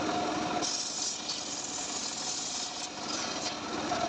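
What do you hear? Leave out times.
Homemade circular saw bench ripping trembesi (rain tree) planks lengthwise.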